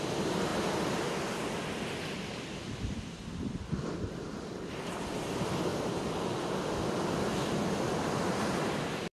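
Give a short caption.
Surf breaking and washing up a sandy beach.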